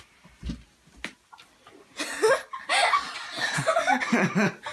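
Girls laughing and shrieking, starting about two seconds in, after a few light knocks and a soft thump.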